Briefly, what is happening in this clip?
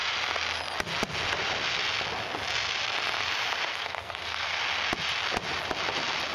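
Fireworks display: a continuous dense crackling of many small bursting stars, with sharp bangs from individual shells scattered throughout.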